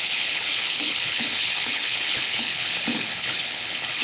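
Pork pieces sizzling as they fry in oil in a stainless steel pot, with a steady hiss. A wooden spatula stirring them knocks and scrapes lightly against the pot a few times.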